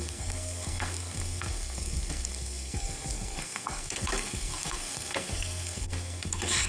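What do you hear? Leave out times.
Chopped onions, red pepper and broccoli frying and sizzling in a nonstick pot while a metal spoon stirs them, clicking and scraping against the pan.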